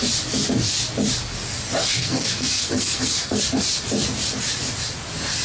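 Marker drawings being wiped off a whiteboard: faint, repeated rubbing strokes across the board with soft knocks.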